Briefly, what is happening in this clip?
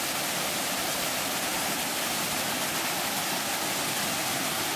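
Steady rushing roar of a waterfall, creek water pouring over stepped sandstone ledges into a pool.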